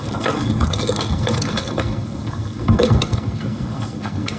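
Liquid chemical drain cleaner poured from a plastic bottle into a stainless steel kitchen sink drain, a stream trickling and splashing into the clogged drain, with scattered small clicks and one loud knock about three seconds in.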